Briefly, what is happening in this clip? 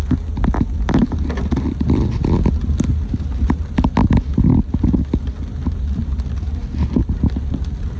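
Low, steady rumble of a car driving.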